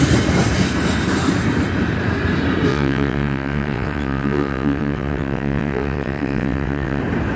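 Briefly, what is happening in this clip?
Freight train cars (tank cars and covered hoppers) rolling steadily past: steel wheels rumbling and clattering over the rail joints.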